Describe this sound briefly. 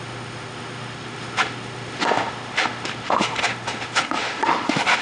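Tennis rally.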